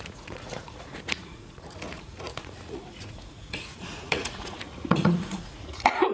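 Eating at a table: spoons and fingers clicking against metal plates and glasses, with mouth and chewing noises. A short burst of voice comes about four and a half seconds in, and near the end it cuts to a gentle piano tune.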